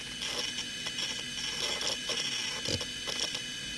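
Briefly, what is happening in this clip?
Toshiba MK1401GRRB 15,000 rpm 2.5-inch SAS hard drive spinning with a steady high whine, its heads seeking in short clattering bursts during file access.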